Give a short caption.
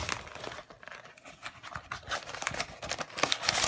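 Cardboard of a USPS Priority Mail box being torn and crumpled by hand in fits, with sharp crackles, a struggle to get it open.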